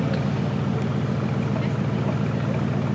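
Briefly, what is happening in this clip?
Aston Martin DBX prototype's twin-turbo V8 running at low revs in slow traffic, a steady low note.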